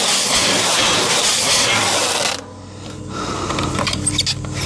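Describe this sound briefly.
Stretch-wrap film from a Uline roll pulling off with a loud, harsh noise as a firewood bundle is wrapped in a bundler. The noise is a property of the film, which the speaker puts down to how the plastic is made.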